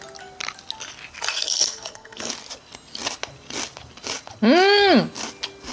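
Crisp crunching of potato chips being bitten and chewed close to the microphone. About four and a half seconds in, a short, loud tone rises and then falls in pitch.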